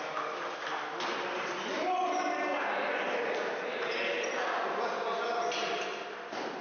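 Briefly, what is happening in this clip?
Table tennis ball struck by rubber paddles and bouncing on the table in a rally, short sharp clicks echoing in a large bare hall, with voices talking in the background.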